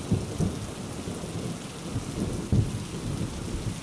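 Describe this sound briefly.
Thunderstorm: steady rain falling throughout.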